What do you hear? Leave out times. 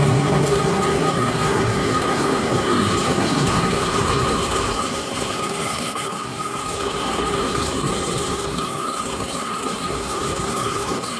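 Hankook Protec-9NC CNC lathe taking a heavy roughing cut on a large forged shaft, about 0.35 in deep at 0.020 in per revolution. The machine runs with a steady whine of several held tones over a continuous hiss from the cut.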